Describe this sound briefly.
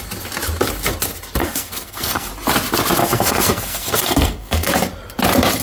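Cardboard retail packaging of a GoPro camera being handled and opened.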